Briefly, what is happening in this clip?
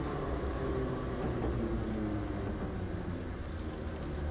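Metro train heard from inside the carriage, running with a heavy low rumble and a hum that falls slowly in pitch as the train slows into a station.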